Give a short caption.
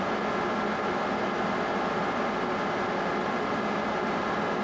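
A steady low hum and hiss of background noise, even throughout, with no distinct knocks or splashes.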